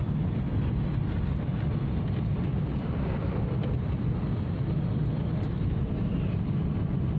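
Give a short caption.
Steady low road and engine rumble heard from inside a moving car's cabin.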